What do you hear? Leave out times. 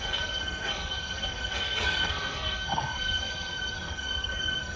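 Insects droning in the forest: a steady, high-pitched shrill tone that holds one pitch throughout.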